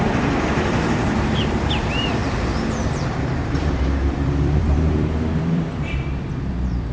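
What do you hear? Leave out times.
Great kiskadee calling.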